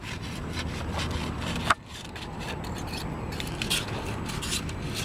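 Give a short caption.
Fillet knife scraping and cutting along the back of a small trout laid on crinkling aluminium foil, with irregular scratchy rubs and small clicks.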